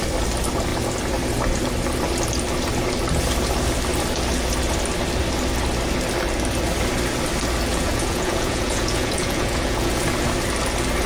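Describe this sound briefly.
Breaded salmon pieces deep-frying in a pot of hot oil.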